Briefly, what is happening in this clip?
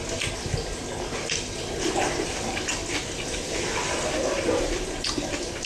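Eating by hand: wet chewing and mouth smacks with a few short sharp clicks, and rice mixed with dal squished between the fingers on the plate.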